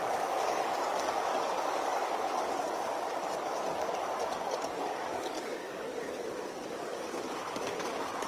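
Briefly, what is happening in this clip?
Miniature steam railway train running, heard from a ride-on passenger car: a steady rumble of locomotive and wheels on the rails.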